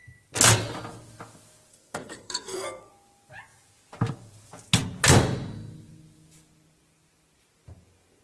20x12x29 - Microwave Perc 01
The sound of opening microwave door, putting a cup into the microwave, turning it on, beeping when finished, opening door, then removing cup and then closing door